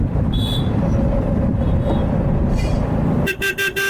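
Congested street traffic: engines and road noise run throughout. Near the end, a vehicle horn honks in a quick string of about five short blasts.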